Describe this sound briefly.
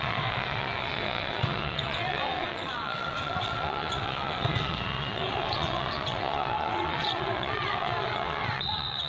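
Busy indoor volleyball hall: many voices talking and calling at once, with sneakers squeaking on the sport-court floor and balls thudding as they are hit and bounce.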